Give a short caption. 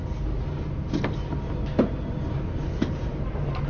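Light, irregular knocks and clicks of office items being handled and dropped into a cardboard box, over a low steady hum.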